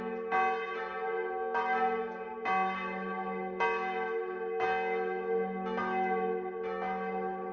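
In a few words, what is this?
church bell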